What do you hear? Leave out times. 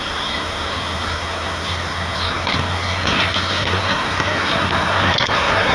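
Tennis rally on a clay court: sharp, irregularly spaced knocks of a tennis ball struck by rackets and bouncing.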